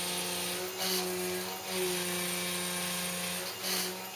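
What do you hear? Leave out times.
Belt-drive CNC milling machine face milling an aluminum plate with a 5/8-inch two-flute end mill at about 6,000 rpm and 90 inches per minute: a steady high-speed cutting whine with short dips where each pass ends.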